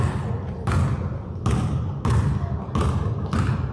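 Basketball being dribbled on a hard gym floor: six bounces, about one every 0.7 seconds, each ringing on in the big hall.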